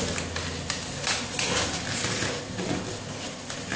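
Paper rustling and crinkling as fingers fold and press a crease into an origami model, with a few sharp crackles, the loudest about a second in.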